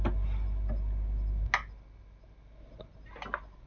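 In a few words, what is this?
electrical hum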